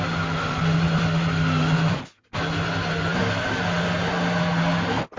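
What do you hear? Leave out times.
Makita jigsaw running steadily as it cuts through a 20 mm plywood sheet.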